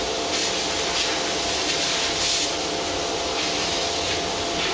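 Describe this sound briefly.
Spray gun spraying conversion varnish.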